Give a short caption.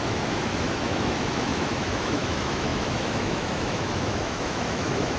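Rushing creek water pouring over rocks, a steady loud rush.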